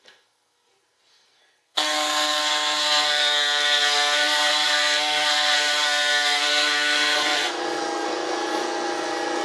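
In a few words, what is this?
power tool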